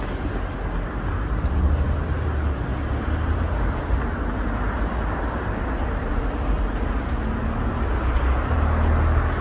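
Road traffic: a steady wash of tyre and engine noise from cars on a road, with a low rumble. It swells slightly about a second in and again towards the end.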